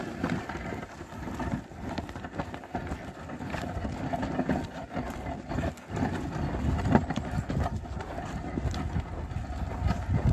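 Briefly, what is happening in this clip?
A pair of oxen pulling a wooden plough through dry, stony soil: hooves treading and the ploughshare scraping and crunching through the earth, with many small clicks and crackles.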